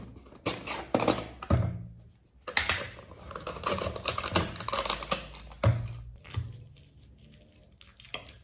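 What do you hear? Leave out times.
Tabletop food handling: irregular clicks and knocks of chopsticks and utensils against a ceramic bowl, with crinkling and rustling of plastic containers and packaging and quiet gaps in between.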